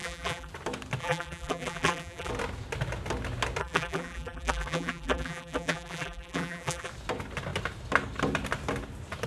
Punto Franco Nord, Trieste, Italy - rain rops percussion
Punto Franco Nord, derelict workshop building, percussive rain drops falling on a bunch of metal pieces and plastic
(SD702, AT BP4025)